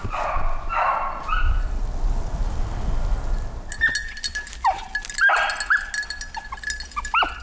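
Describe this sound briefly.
Beagle baying while running a freshly jumped rabbit by scent.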